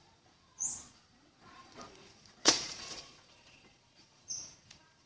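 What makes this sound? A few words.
digging tool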